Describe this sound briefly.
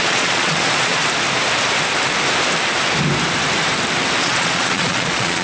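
Heavy rain pouring down steadily on concrete and a road.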